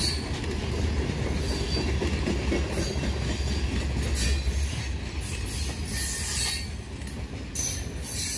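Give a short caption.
Covered hopper cars of a freight train rolling past at close range: a steady low rumble of steel wheels on rail, with repeated short, high wheel-flange squeals.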